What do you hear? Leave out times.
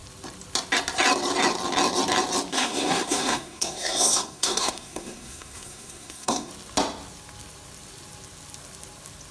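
Spatula scraping and knocking against a wok as eggs, onions, chillies and curry leaves are stirred, over a steady sizzle of frying oil. The scraping comes in bouts.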